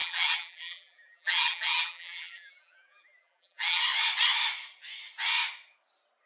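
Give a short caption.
Parakeets screeching: harsh, shrill squawks in quick clusters, with short pauses between them.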